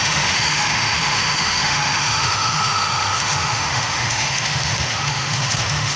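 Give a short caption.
Model freight train running past: the locomotives' motors whine with steady tones that fade as they pass, over the low rumble and clicking of the cars' wheels on the track.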